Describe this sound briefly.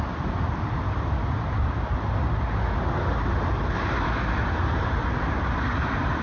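Road traffic with wind rumbling on the microphone.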